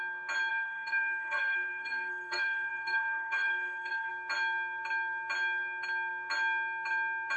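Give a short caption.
Level-crossing warning bell ringing in fast, evenly repeated strikes over a steady ringing tone, sounding with the flashing red lights to warn that a train is approaching and the crossing is closing.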